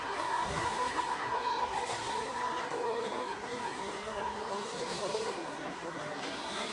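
Fairground background noise with a long, steady high whine running through it that sinks slowly in pitch in the second half.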